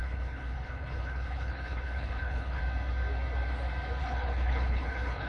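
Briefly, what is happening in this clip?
Metra commuter train led by two EMD F40PH diesel locomotives approaching, a low engine rumble growing louder as it nears, with a steady high-pitched whine over it.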